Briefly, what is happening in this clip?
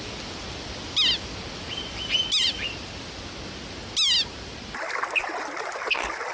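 Bird calls.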